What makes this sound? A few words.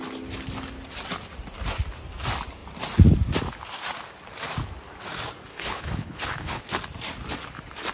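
footsteps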